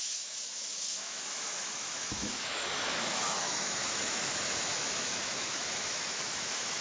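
Oxyhydrogen torch flame hissing loudly and steadily, run up to a large flame of about 1,500 watts. The hiss comes on suddenly just after the start and grows fuller over the next couple of seconds, with one brief low thump about two seconds in.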